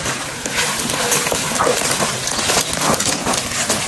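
Footsteps through tall grass and brush, with stems and leaves swishing and crackling against legs and gear, in an uneven walking rhythm.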